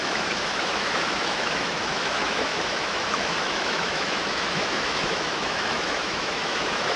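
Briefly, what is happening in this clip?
Fast-flowing river rushing steadily past the bank.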